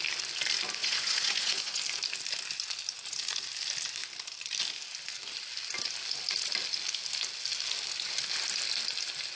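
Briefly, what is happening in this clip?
Beaten eggs sizzling and crackling in hot pork fat in a wok, the eggs already setting and drying, with chopsticks now and then clicking against the pan as they stir.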